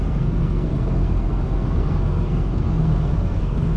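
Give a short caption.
Truck engine running steadily under way, heard from inside the cab as a low drone.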